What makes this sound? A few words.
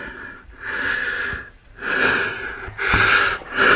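breathing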